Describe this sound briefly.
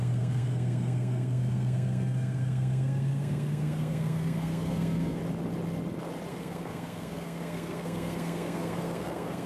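Airboat's engine and large air propeller running under way.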